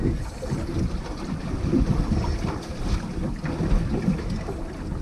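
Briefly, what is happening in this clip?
Wind buffeting the microphone aboard a small boat at sea: an uneven, gusting rumble.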